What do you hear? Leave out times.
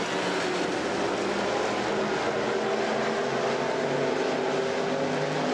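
Several dirt-track stock cars racing under power, their engines blending into a steady, loud drone.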